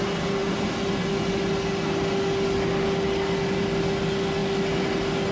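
Steady machinery hum with one constant mid-pitched tone held unchanged over a dense rumble.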